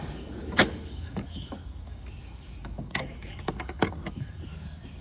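Handling noises in a metal tool chest drawer: scattered clicks and knocks, the loudest about half a second in and a quick cluster in the second half, over a low steady hum.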